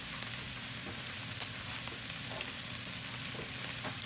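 Finely chopped onions and garlic sizzling steadily in hot oil in a pan as they sauté toward translucent, with a few light clicks.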